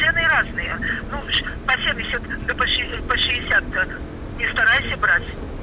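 A person's voice at the far end of a phone call, heard thin and faint through the telephone, talking in short phrases.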